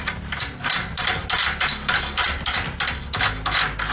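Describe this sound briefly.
Threaded aluminium ring nut being screwed onto a hand-cranked meat grinder's head over the perforated plate.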